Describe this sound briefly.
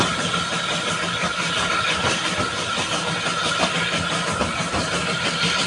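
Narrow-gauge steam train under way, heard from an open carriage window: the steady running noise of the carriage and its wheels on the track, with scattered knocks.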